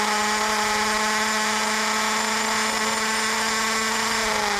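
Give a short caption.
Small racing motorcycle engine heard onboard at high revs.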